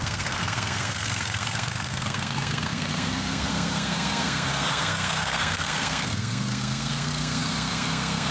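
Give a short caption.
Polaris MV 850 ATV engines running, with their pitch rising and falling again and again as the riders open the throttle and ease off.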